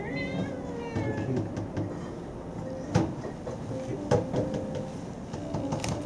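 A domestic cat meows once, about half a second in, a short call that bends down in pitch. Two sharp clicks follow later.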